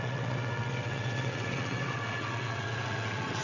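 Florida East Coast diesel-electric freight locomotive passing close by at low speed. Its diesel engine gives a loud, steady low drone, and a thin high whine sits above it.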